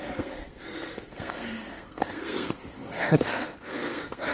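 A trail runner breathing hard and fast close to the microphone, a quick rhythm of noisy breaths in and out. A short voiced sound, falling in pitch, comes a little over three seconds in.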